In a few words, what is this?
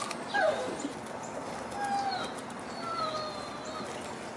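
animal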